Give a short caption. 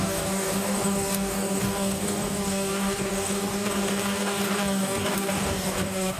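DJI Phantom quadcopter's motors and propellers buzzing steadily at a hover, picked up by the camera on the drone itself.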